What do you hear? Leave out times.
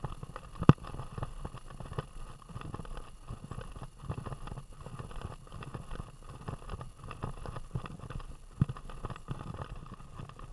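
Rumbling, rattling handling noise from an action camera strapped to a running dog's vest, jostled with every stride, with a few sharp knocks from the mount.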